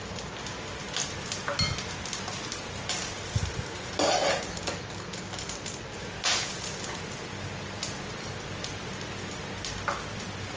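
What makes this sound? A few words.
spoon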